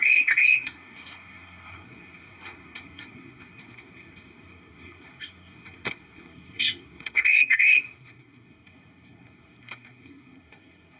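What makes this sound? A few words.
songbird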